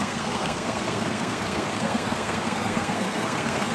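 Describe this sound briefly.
Steady rushing of a stream.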